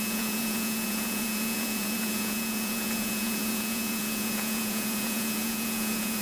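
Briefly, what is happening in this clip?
Cessna 172N Skyhawk's four-cylinder Lycoming engine and propeller running steadily, heard inside the cabin as an even drone with hiss.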